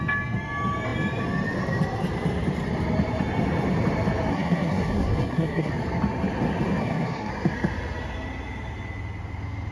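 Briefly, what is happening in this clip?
Electric light rail train pulling away.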